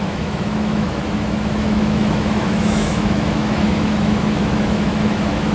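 Steady hum and hiss of a running electric fan, with a brief high hiss about halfway through.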